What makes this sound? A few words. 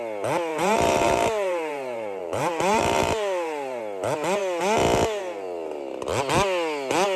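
chainsaw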